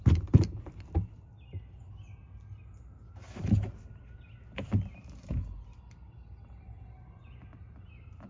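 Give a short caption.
Several sharp knocks and clicks from a hollow plastic basket being handled.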